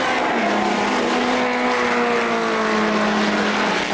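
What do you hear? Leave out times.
Racing touring cars' engines running hard as a stream of cars laps past, the pitch stepping up and down with gear changes and falling away as each car goes by.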